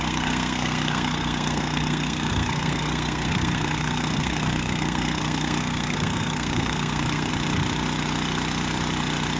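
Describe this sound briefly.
A small engine running steadily at an even idle.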